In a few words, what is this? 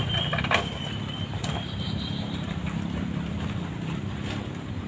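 pole handling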